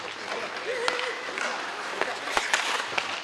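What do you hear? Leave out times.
Ice hockey rink sound: sticks and puck clacking against the ice and boards under players and spectators calling out.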